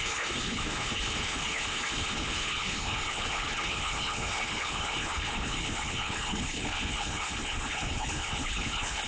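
Swapped-in Ford Fusion 3.0 V6 engine running rough just after its first start, heard close up in the engine bay with a steady hiss over an uneven low pulsing. It is not running well, stale gas in the tank and the engine computer still unadapted to the engine.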